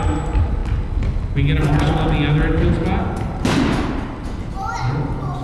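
Indistinct voices talking in a large, echoing gym hall, with one loud, sharp thump about three and a half seconds in.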